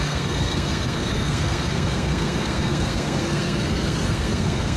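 A mobile crane's diesel engine running steadily under load while it lifts a race boat on slings: an even low rumble.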